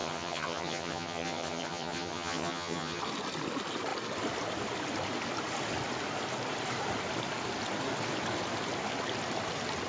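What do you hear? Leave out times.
Shallow stream running over rocks, a steady rush of water.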